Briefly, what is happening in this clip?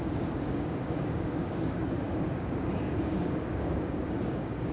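Long deep-level metro escalator running: a steady, even mechanical rumble from the moving steps and drive, heard from on the steps.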